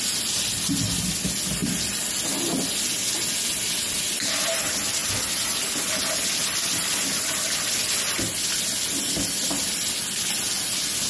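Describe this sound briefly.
Kitchen faucet running steadily into a stainless steel sink while potatoes are rinsed.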